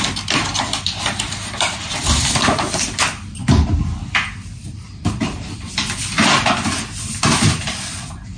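Kitchen handling noises: scattered knocks and clicks as things are moved and set down, with a few duller thumps, one about three and a half seconds in and two more in the second half.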